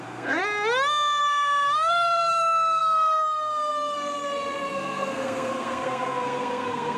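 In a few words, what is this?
fire engine siren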